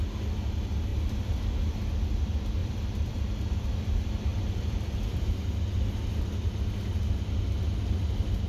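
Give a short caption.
Straight-piped International DT466E inline-six turbo diesel running steadily while the bus drives along, a deep, even exhaust drone heard from inside the cab.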